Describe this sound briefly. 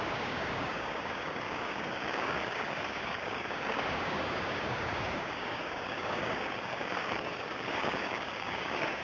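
High-pressure spray gun spraying bed liner: a loud, steady hiss.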